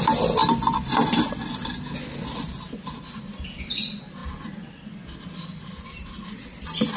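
Two sharp metallic clicks as a steel square is set against a steel square tube, then a brief chirpy squeak of a marker pen drawn across the metal about three and a half seconds in.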